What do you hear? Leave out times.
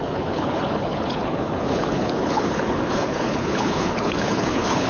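Steady rush of river water, with wind buffeting the microphone.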